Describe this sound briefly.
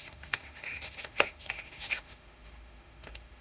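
Metal watercolor paint tubes clicking and tapping against one another as they are handled in their box.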